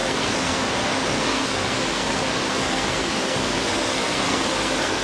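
Steady factory machinery noise: a continuous even rush with a faint low hum, from the running plant and the rotating cooling table where warm peppermint sugar mass is being kneaded.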